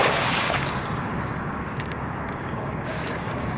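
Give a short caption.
Water sloshing and splashing against the side of a small boat as a hooked musky churns at the surface by the landing net.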